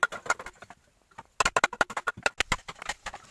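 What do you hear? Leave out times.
Bamboo poles being split and handled.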